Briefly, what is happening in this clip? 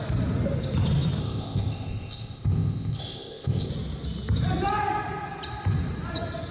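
A basketball bouncing repeatedly on a sports-hall floor during play, with players' voices calling out, all echoing in a large hall.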